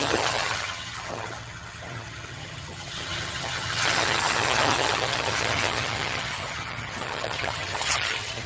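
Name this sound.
ocean waves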